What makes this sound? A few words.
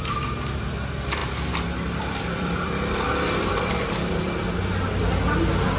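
vehicle engine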